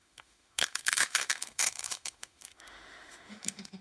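Thin plastic capsule segment of a Zuru 5 Surprise Mini Brands ball being pried open by hand: a quick run of sharp clicks and crackles about a second in, lasting about a second, then softer handling sounds.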